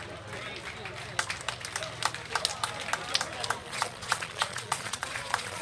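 Spectators clapping for a cyclist approaching the finish line. The claps start about one and a half seconds in and grow thicker, over a steady low hum and some voices in the crowd.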